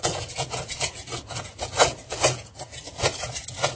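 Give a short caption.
Thin knife blade scraping and picking at hardened soap-and-lint crust around a washing machine's aluminium trunnion, working it loose.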